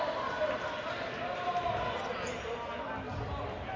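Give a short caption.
Voices of players and spectators echoing in a large gym, with scattered low thuds of a ball bouncing on the hardwood floor.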